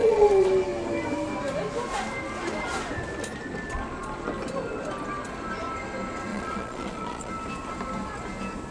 Bd du Dr Jules Pouget, Le Touquet-Paris-Plage, France - Le Touquet - manège
Le Touquet
Sur le front de mer
Ambiance du manège.